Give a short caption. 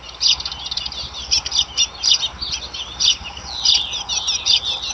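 Birds chirping.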